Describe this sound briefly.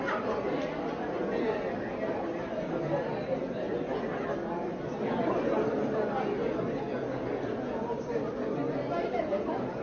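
Steady, indistinct chatter of many shoppers' voices blending into a general murmur in a large store.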